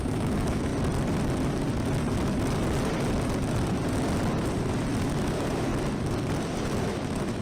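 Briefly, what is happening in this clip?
Grucci aerial fireworks finale barrage: many shells and crackling effects bursting so densely that the reports merge into one continuous loud noise without separate bangs.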